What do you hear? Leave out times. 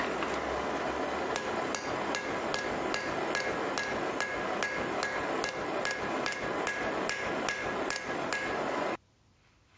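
Steel being forged.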